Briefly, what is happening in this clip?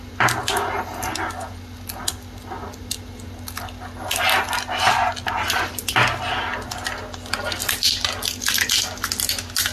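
Webcam packaging being handled and opened.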